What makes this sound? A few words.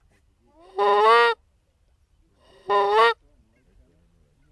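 goose honk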